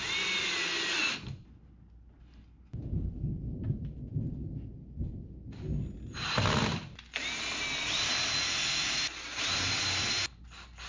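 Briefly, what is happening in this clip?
Cordless drill driving screws into wood in two long runs, its motor whine rising in pitch as it spins up. Between the runs, a low rumble of thunder.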